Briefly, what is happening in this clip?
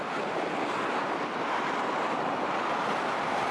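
Motorway traffic passing below: a steady rush of tyre and engine noise from lorries and cars.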